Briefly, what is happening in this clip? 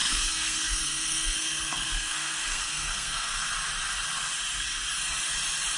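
HVLP spray gun, fed by a hose from its turbine, spraying Plasti Dip: a steady air hiss with a steady low hum underneath.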